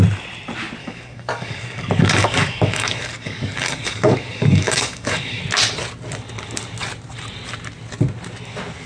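Crunchy homemade slime being squeezed and pulled by hand, giving irregular crackling with several sharp pops, the loudest spread over the first six seconds.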